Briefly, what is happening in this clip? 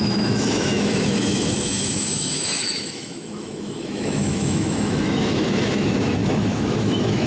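Double-stack intermodal freight cars rolling past close by: a steady rolling noise of steel wheels on rail, with high wheel squeals coming and going, some sliding in pitch.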